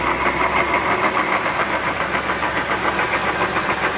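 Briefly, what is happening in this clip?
BMW X3's failed front differential grinding and clunking as the front axle shafts spin in gear, over the running engine given a little gas.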